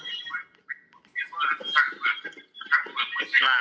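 Speech: a voice talking in short phrases with brief pauses.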